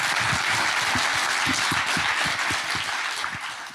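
Audience applauding, dying away gradually through the last couple of seconds.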